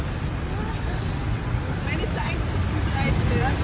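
Steady low rumble of city street traffic, with people talking faintly over it.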